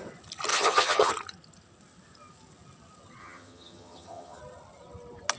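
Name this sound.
water splashing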